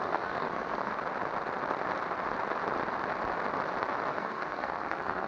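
Steady rain falling, an even hiss of drops with no letup.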